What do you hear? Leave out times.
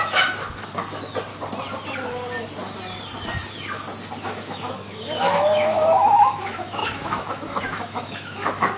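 Chickens clucking.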